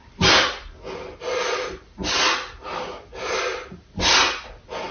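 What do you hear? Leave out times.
A person breathing hard while exercising.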